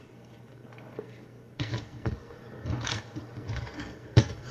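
Plastic action figure being handled and posed: faint, irregular clicks and light knocks of its plastic limbs, joints and weapons under the fingers, starting about one and a half seconds in.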